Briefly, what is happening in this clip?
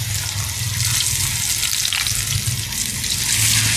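Battered breadfruit sticks deep-frying in hot oil in a pan: a steady sizzle and crackle of bubbling oil.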